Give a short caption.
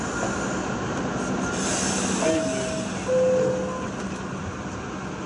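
R62A subway car standing at a station with a steady hum from its equipment.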